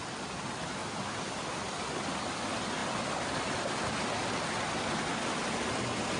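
Water rushing loudly and steadily over rocks in a stream, a dense even rush that cuts off suddenly near the end and gives way to a much quieter background.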